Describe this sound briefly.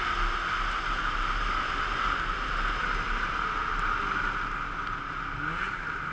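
Polaris Indy snowmobile engine running under way.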